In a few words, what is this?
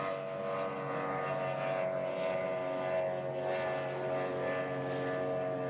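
outboard motor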